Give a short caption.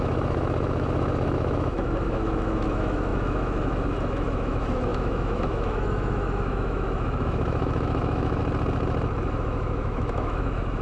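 Honda Rebel 1100's parallel-twin engine running steadily.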